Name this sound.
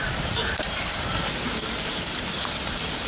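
hand mixing paste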